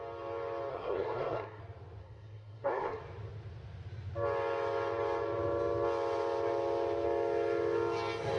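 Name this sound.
train horn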